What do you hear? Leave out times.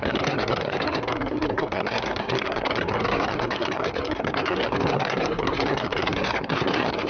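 Off-road vehicle driving fast over a rough gravel desert track: a steady rush of engine, tyres on stones and wind.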